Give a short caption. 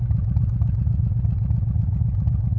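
Harley-Davidson Softail's 124-cubic-inch S&S Evo V-twin idling with a steady pulsing beat.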